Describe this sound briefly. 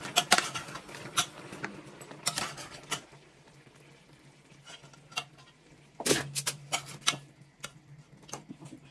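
Kitchen cooking sounds: a spoon stirring and scraping in a stainless-steel pot, with scattered clinks and knocks of pots and lids.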